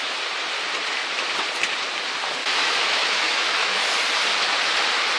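Steady hiss of background noise with no clear pitch, stepping up louder about two and a half seconds in.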